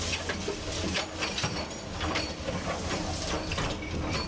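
Heavy machine engine running with a low steady drone, with irregular clicks and clatter over it.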